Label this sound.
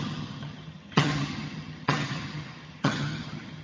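basketball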